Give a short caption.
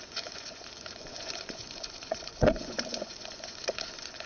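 Underwater sound heard through a camera housing while swimming: muffled water movement and bubbling.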